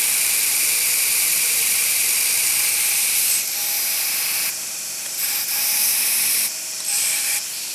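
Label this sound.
belt grinder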